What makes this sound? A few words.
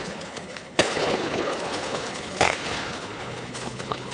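fireworks cake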